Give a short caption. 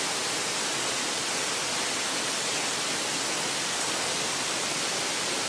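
Waterfall pouring: a loud, steady, even rush of water.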